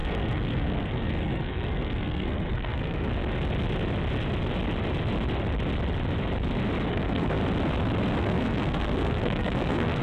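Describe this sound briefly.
70mm electric ducted fan (SAPAC MB-1) running steadily in flight, heard together with loud, steady wind noise on the microphone.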